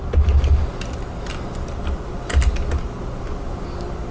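Computer keyboard keys being pressed in a few short, scattered clusters of light clicks while a typo in a typed command is corrected.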